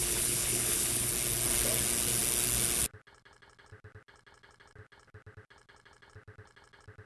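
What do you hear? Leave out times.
Central Machinery ultrasonic cleaner running a cleaning cycle on reel parts in solution.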